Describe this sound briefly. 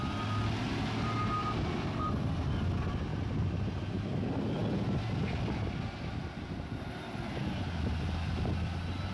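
Caterpillar 966H wheel loader at work: its diesel engine runs loud, rising and falling as the loader moves and lifts.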